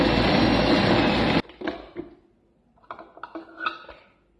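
Moulinex food processor motor running for about a second and a half, mincing chicken with chopped green onion, then cutting off suddenly. Knocks and clicks of the plastic processor bowl being taken off and emptied follow.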